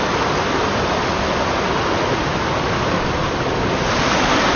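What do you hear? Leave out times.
River water rushing steadily over a rocky bed.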